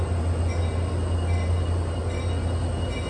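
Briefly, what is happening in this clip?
Steady low rumble of trains at a rail terminal.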